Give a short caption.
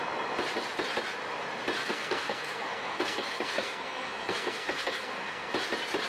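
Freight train of tank wagons passing close by, the wheels clacking over rail joints in a steady repeating rhythm.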